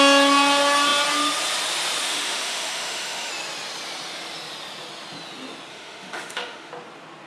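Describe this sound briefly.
Electric wood router with a bearing-guided bit running steadily with a high whine while trimming a rabbet along a plywood deck edge.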